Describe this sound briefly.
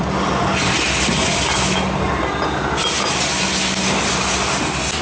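Multi-spindle drilling machine running and boring the spoke holes in an aluminium motorcycle wheel hub flange: a steady motor hum, with a higher hiss of cutting that comes and goes and a few sharp clicks.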